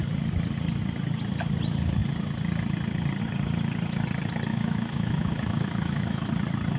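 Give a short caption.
Outdoor ambience: a steady low rumble, a constant high-pitched drone and a few short faint chirps.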